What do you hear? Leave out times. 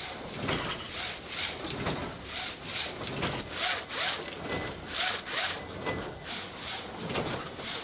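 Artificial-grass tufting machine running, making a steady repeating mechanical rhythm of strokes with rubbing and squeaking.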